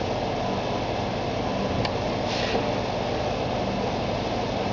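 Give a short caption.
Diesel engine of a long-reach demolition excavator running steadily under load.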